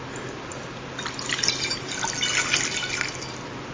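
Water poured from a brass pitcher into a basin: a few faint drips, then a soft trickle and splash starting about a second in and lasting about two seconds.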